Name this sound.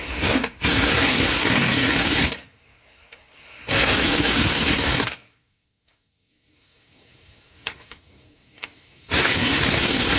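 impact wrench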